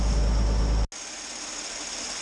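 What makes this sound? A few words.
tractor engine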